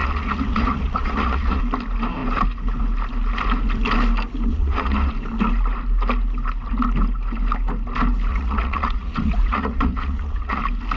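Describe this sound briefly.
Laser sailing dinghy's hull slapping and hissing through wind-driven chop, with spray splashing off the bow in irregular bursts. Strong wind rumbles steadily on the deck-mounted microphone.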